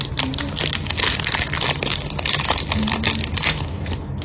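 Clear plastic packaging bag crinkling and rustling in irregular crackles as a hand handles it and draws small wooden keychain embroidery hoops out of it.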